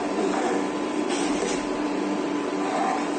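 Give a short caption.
A plastic spoon stirring and scraping a thickening milk and cornflour pudding around a non-stick pan, with a few sharper scrapes against the pan, over a steady hum.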